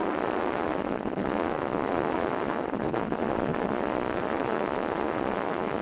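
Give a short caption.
Steady loud rush of wind on the microphone, mixed with the roar of inline skate wheels rolling on asphalt at high speed.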